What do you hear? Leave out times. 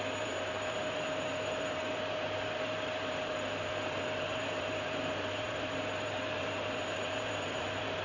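Vacuum cleaner motor running steadily with a constant whine, its brush attachment working over the fins of an air conditioner's evaporator coil.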